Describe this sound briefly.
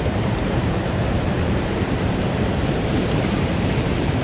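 Steady rush of fast water pouring through a lake spillway inlet, a continuous even roar with no breaks.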